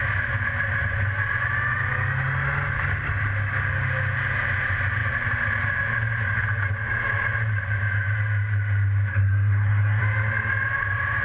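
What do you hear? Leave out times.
A dirt-track race car's engine heard from inside its cockpit, running steadily at speed.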